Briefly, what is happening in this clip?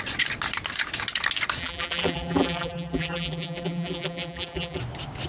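Hands rubbing and pressing paper over wet spray paint on a poster board, with small scrapes and taps.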